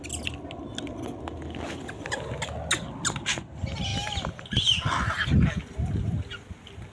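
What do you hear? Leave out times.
Short, pitch-bending animal calls and chirps, with scattered sharp clicks and knocks, over steady outdoor background noise.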